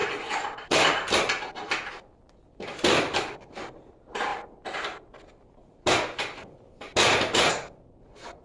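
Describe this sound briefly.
Stainless steel pipe fittings and corrugated stainless tubing being handled and screwed onto a threaded elbow.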